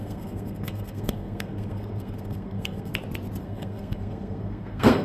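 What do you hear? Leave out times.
Fingers tapping lightly close to the microphone: scattered, irregular small taps and clicks.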